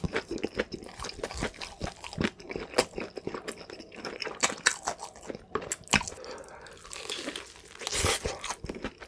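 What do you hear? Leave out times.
Close-up crunching and chewing of crispy fried chicken with a powdered shrimp-and-garlic-flake coating, as bites crack through the crust. Dense, irregular crackles run throughout.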